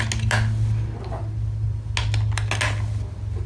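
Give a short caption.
AA batteries being pushed into a toy RC car's plastic battery holder, giving scattered light clicks and taps of battery against spring contacts and plastic.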